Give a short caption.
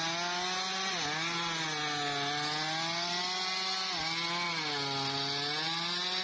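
Two-stroke chainsaw cutting through a log.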